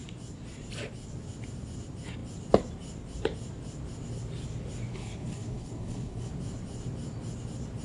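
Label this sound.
footsteps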